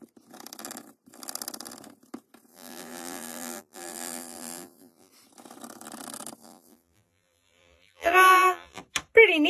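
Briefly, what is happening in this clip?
Wax crayon rubbed back and forth across paper laid over a cardboard relief template.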